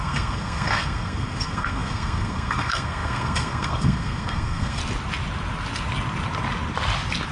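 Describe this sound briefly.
Low, steady rumble of wind on the microphone over open water, with a few faint clicks.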